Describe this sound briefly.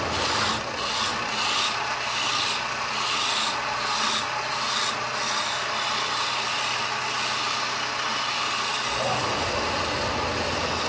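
Wood lathe turning a long wooden baluster while a hand-held turning tool cuts it, making a steady scraping hiss as shavings come off. The lathe's motor runs underneath.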